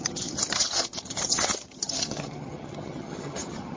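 Foil wrapper of a 2012 Bowman Platinum baseball card pack crinkling and tearing as it is ripped open. The crackling runs for about the first two seconds, then drops to a quieter hiss with a few faint clicks.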